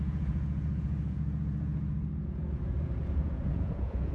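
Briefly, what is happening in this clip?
Cabin sound of a 5.2 Magnum V8 fitted with aftermarket heads and cam, pulling away from a stop.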